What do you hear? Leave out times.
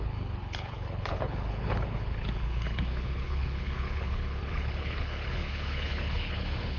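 Small motorcycle running steadily while riding along a bumpy dirt road, its engine and wind on the microphone making a continuous low rumble.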